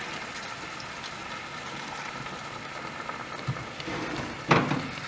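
Wine poured into a hot cast iron skillet of roast and vegetables, the liquid sizzling and bubbling steadily as it deglazes the pan. A short knock about four and a half seconds in.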